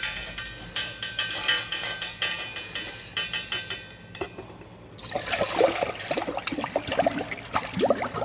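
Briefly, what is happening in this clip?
Cold water poured from a jug through a stainless steel funnel into small oak barrels, splashing and gurgling as it runs in. The barrels are being part-filled so the dry staves swell and stop leaking.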